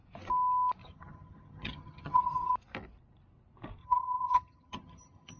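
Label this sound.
censor bleep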